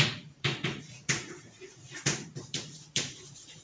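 Chalk knocking and scraping against a chalkboard as figures are written: a string of about seven short, sharp taps at an uneven pace.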